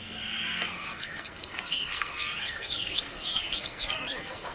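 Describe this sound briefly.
Birds calling in a natural soundscape.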